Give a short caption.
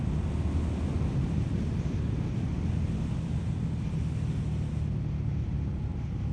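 Indian Scout's V-twin engine accelerating hard, heard from the rider's seat, with wind rushing over the helmet microphone.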